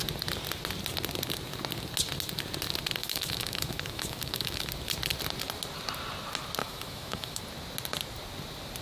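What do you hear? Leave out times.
Wood campfire crackling and popping.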